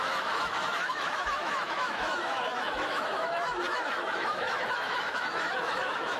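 Sitcom studio audience laughing, a long, steady wave of crowd laughter.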